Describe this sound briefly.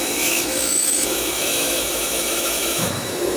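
Bench grinder's wire-brush wheel running with an engine oil cooler pressed against it, scraping old dried gasket residue off the sealing face.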